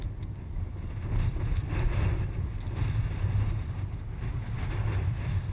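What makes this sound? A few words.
wind noise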